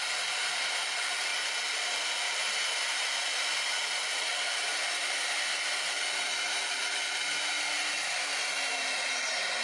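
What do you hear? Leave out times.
Automatic CNC wood lathe cutting a wooden blank: the air-cooled cutting spindle runs with a steady whine over the noise of wood being cut.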